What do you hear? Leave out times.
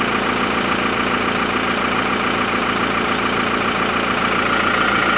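Toyota Hilux pickup's engine idling steadily.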